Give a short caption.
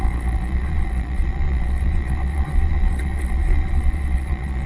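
Steady low rumble of a C5 Corvette Z06's LS6 V8 heard inside the cabin, with a thin steady high whine running over it.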